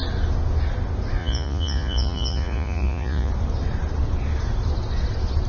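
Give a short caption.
Birds calling outdoors.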